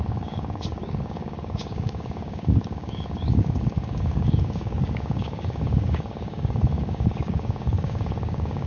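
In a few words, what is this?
wind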